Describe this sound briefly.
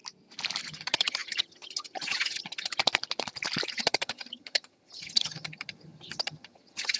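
Starling and house sparrow bathing in a shallow pond, flicking their wings and throwing up water.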